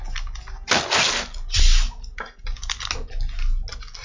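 Foil-wrapped trading card packs crinkling as they are handled and laid out on a table, with two louder rustles about one and two seconds in.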